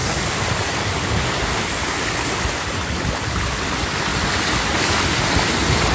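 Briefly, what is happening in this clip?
Steady rush and hiss of water churning in the wake of a J/88 sailboat moving fast under sail.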